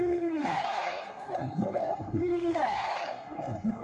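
A group of NCC cadets chanting loudly together, the same rising-and-falling phrase repeating about every two and a half seconds.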